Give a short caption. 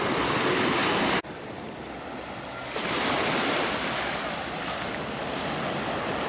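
Small waves breaking and washing up on a sandy shore, with wind on the microphone.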